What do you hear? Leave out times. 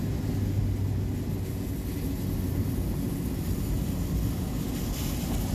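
Road noise inside a moving car on a rain-soaked road.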